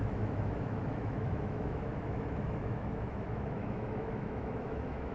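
MTR Tsuen Wan line M-Train electric multiple unit pulling out of an underground station. Its steady running rumble and hum slowly fade as the last cars leave the platform for the tunnel.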